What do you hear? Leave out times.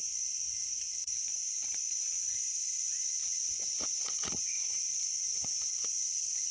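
A steady high-pitched insect drone.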